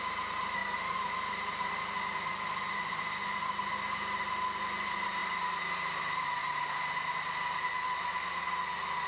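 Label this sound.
motorcycle engine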